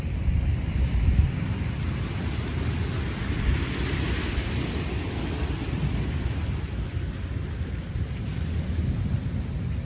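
Wind buffeting the microphone as a steady low rumble, with a hiss of water washing over the shoreline cobbles that swells and fades about halfway through.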